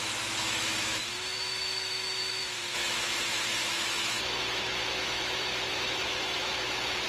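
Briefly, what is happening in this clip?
Table saw running steadily while a board is fed along the fence to rip it: a constant whirring noise with a steady hum and a high whine.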